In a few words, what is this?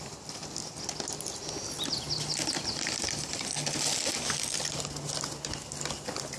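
treat bag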